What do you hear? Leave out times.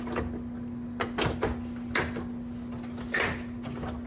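Hard plastic parts clicking and knocking as a TSS garnish is laid into an aftermarket TRD Pro-style grille and its clips are lined up. Scattered clicks come one at a time.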